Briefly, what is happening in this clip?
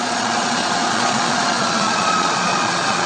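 Black & Decker electric leaf blower running at high speed: a loud, steady whine over a rush of air.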